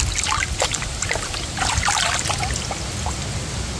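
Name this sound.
water splashing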